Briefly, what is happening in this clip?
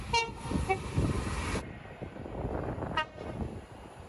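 A montage of short clips of electric trains passing at speed, sounding short two-tone horn blasts over the loud rush of their passing, with abrupt cuts between clips. One of the trains is an Avanti West Coast Pendolino.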